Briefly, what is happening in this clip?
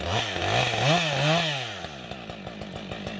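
Two-stroke chainsaw running, revved up and down in short blips several times with steadier lower-speed running in between.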